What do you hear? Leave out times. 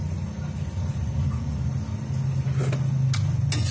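Shrimp and onion stir-fry cooking in its thin sauce in a wok on the stove: a steady low rumble, with a few scrapes and taps of the metal spatula against the wok.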